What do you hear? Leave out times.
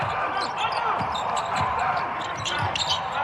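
Basketball being dribbled on a hardwood court, with short squeaks of sneakers on the floor and faint voices on the court.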